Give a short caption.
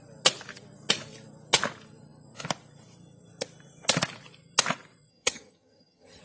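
Machete blade slicing chunks off a young jackfruit.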